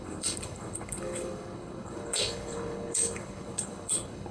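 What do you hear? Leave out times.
Close mouth sounds of a person eating barbecued pork ribs by hand.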